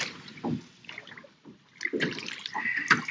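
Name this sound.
oars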